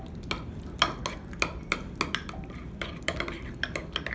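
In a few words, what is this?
utensil stirring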